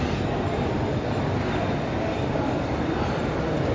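Steady low background rumble of a shopping mall's interior, even throughout with no distinct events.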